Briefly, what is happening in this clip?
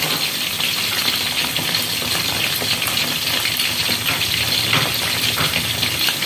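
Coated chicken breast fillet deep-frying in hot oil in a wok: a steady sizzle with fine crackles.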